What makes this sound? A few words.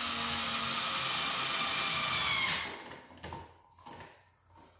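screw gun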